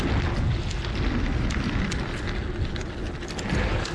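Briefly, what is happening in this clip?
Wind buffeting the microphone of a camera on a moving bicycle, with the tyres rolling over a gravel road and scattered small clicks of loose stones.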